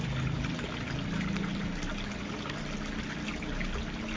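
Steady trickle of running water, with many small splashes and drips.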